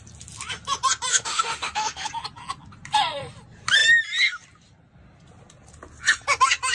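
A baby laughing in quick bursts, with a high squeal about four seconds in.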